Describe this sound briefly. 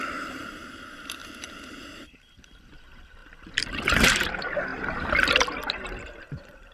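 Scuba diver breathing through a regulator underwater.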